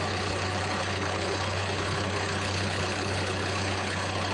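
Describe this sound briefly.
Caterpillar D5K crawler dozer's diesel engine running steadily while the blade's hydraulics are cycled through angle and tilt to work the fluid through the system.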